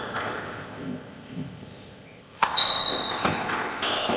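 Table tennis rally: the celluloid ball clicking off the paddles and the table, with a quieter gap before the rally picks up at a brisk pace a bit past halfway. A short high squeak comes just as the rally starts.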